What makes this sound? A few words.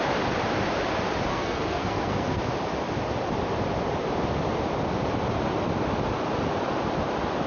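surf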